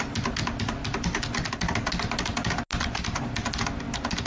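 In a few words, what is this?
keyboard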